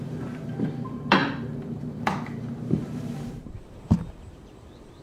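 A few sharp footsteps on a hard floor, spaced about a second apart, over a low steady room hum that drops away near the end.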